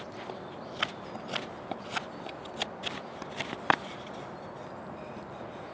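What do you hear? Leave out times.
Knife shaving a wooden bow-drill spindle.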